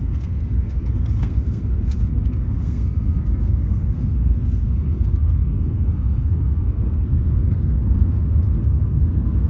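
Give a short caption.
Steady low rumble of a Shinkansen bullet train running, heard inside the passenger cabin, with a few short light clicks scattered through it.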